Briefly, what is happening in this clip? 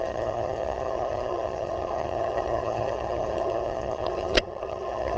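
G scale model train running on garden railroad track, heard from on board: a steady whir and rumble of its motor and wheels.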